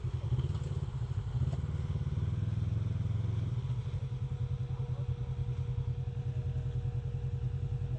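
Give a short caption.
Side-by-side UTV engine idling steadily, a low, even pulsing run with no revving.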